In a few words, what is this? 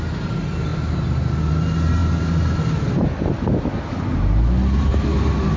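wheel loader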